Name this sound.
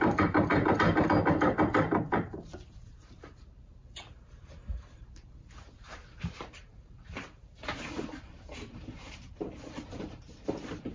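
mechanism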